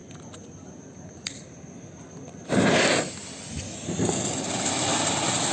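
Anar (flower-pot fountain firework) being lit: a click, then a short loud hiss near the middle. The fountain then catches and its spark spray hisses steadily, growing louder toward the end.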